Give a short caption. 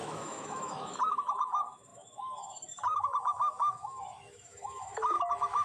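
Zebra dove (perkutut) cooing.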